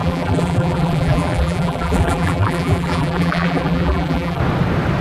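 Steady low rumble and hiss of a bicycle ride, with one sharp click about three seconds in.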